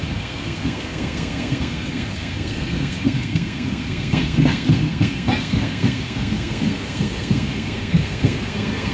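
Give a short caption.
Train carriage running along the track, heard from inside the coach at an open window: a steady low rumble of wheels on rail, with irregular clicks and knocks as the wheels pass over rail joints.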